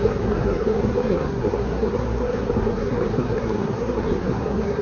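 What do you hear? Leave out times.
A swarm of honeybees buzzing steadily as they fly around and walk into a swarm box.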